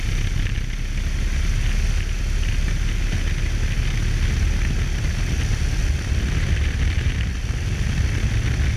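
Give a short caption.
Engine of a Fokker Dr.I triplane replica running steadily on the ground, propeller turning, heard from the open cockpit.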